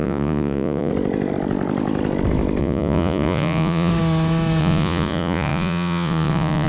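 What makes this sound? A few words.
chainsaw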